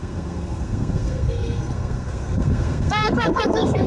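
Low, steady rumble of wind on the microphone and a scooter engine while riding. About three seconds in, a person's voice calls out loudly over it.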